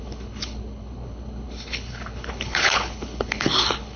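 A picture book's paper page being turned by hand: a brief rustle with a few sharp snaps of the page, a little under three seconds in.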